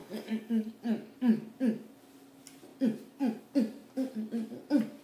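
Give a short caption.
A person's wordless voice.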